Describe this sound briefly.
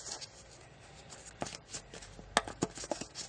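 Sheet of origami paper being folded and creased by hand: a steady rustling and crinkling with many sharp crackles as the folds are pressed flat.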